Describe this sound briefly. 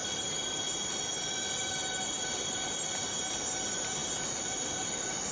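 Rainforest cicada chorus droning without a break.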